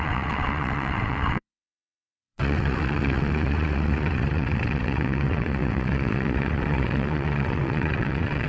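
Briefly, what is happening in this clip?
Engine of a tracked all-terrain vehicle running steadily.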